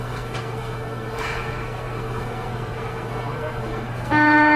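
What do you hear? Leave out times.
Osaka Metro 200 series New Tram car standing at a station with a steady electrical hum and faint clicks.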